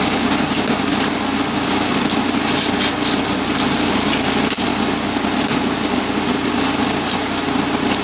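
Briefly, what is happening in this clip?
Small scissors snipping through envelope paper: scattered short, sharp snips with light paper rustling as the paper is turned, over a faint steady hum.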